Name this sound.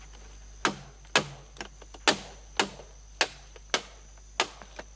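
knife chopping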